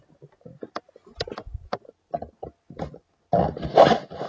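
Handling noise from a camera being moved around: scattered light clicks and knocks, then a louder stretch of rubbing and rustling from about three and a half seconds in.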